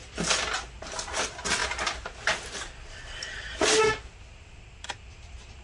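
Metal hand tools clicking and clattering as pliers are taken up and set on a stuck laptop screw, with one loud, short ringing clink just after four seconds.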